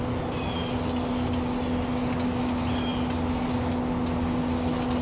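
A steady engine-like hum: one low tone with a fainter higher one above it, over a low rumble. A few short, faint high chirps come and go.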